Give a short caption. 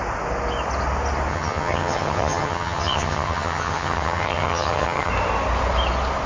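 Outdoor ambience.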